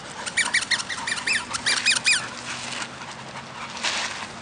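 A pit bull puppy gives a rapid run of about a dozen short, high-pitched squealing yips while play-fighting. The yips come over about two seconds.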